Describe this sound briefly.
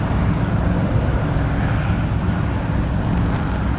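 Steady low rumble of a passing RoRo car ferry's engines and propulsion.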